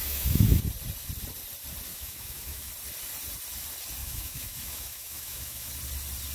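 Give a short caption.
Water spraying in a steady hiss to mist a cockatiel as it bathes.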